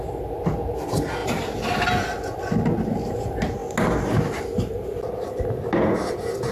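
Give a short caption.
Plastic push-in clips being pressed into a Tesla Model 3's plastic inner wheel-arch liner: scattered small clicks and handling rubs.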